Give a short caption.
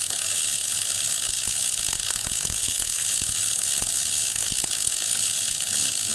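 MAG (gas metal arc) welding arc running a vertical-up weld pass on steel plate: a steady crackling hiss full of small sharp pops.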